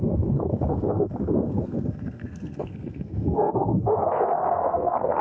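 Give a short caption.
Wind buffeting a phone microphone.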